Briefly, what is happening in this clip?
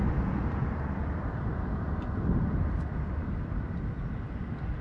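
Steady outdoor background noise: a low rumble and hiss with no distinct event, slowly fading.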